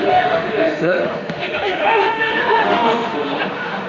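Speech only: several voices talking over one another, with a louder "yeah" about a second in.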